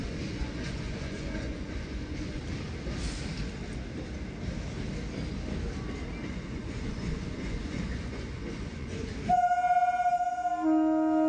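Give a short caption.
Steady low rumble of trains at a railway platform.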